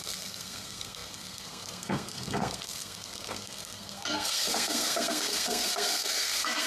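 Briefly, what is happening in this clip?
Crushed ginger and garlic sizzling in oil in a stainless steel pot, with a metal spoon scraping and clinking against the pot as they are stirred.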